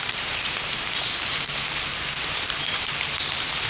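Light rain dripping onto leaves and leaf litter: irregular soft ticks of drops over a faint steady hiss, with a couple of sharper drops a little past three seconds in.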